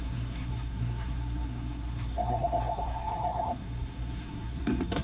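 Mobile phone ringtone: a rapid, pulsing two-tone beeping that starts about two and a half seconds in, stops after over a second, and starts again near the end. A steady low hum runs underneath, and there are a couple of knocks just before the second ring.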